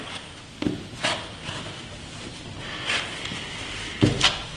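Footsteps climbing concrete stairs: a handful of irregular scuffing steps and thumps, the loudest one near the end.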